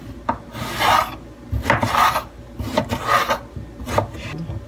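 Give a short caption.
Kitchen knife slicing through a raw eggplant: three longer rasping cuts through the skin and flesh, with several sharp knocks as the blade hits the cutting board.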